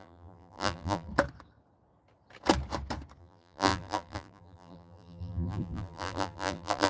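Sharp plastic clicks and clacks from Nerf blasters and darts, coming in short clusters of two to four, then in a faster run near the end.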